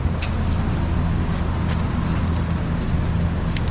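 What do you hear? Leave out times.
Steady low hum, with a few faint metallic clicks and scrapes as a slip-on exhaust muffler is pushed onto its link pipe.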